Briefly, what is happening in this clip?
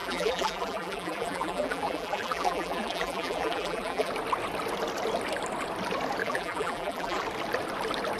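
Small waterfall and stream: water running and trickling steadily over rocks, with many small splashes.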